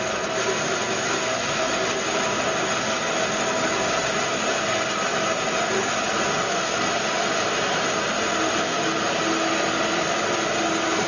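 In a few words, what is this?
bandsaw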